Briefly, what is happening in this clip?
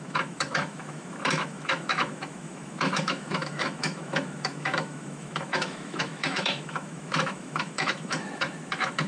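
A ratchet clicking in quick runs as a nut is wound onto a motorcycle mainstand pivot bolt.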